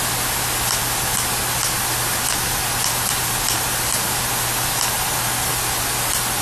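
Irregular sharp clicks, about ten over several seconds, from the computer input device used to handwrite numbers on screen, over a steady low hum.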